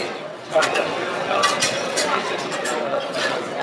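Several sharp clinks of glass and metal as bar tools and bottles are handled: a steel jigger tipped into a mixing glass, and bottles set down and picked up. Under them runs the background chatter of a busy bar.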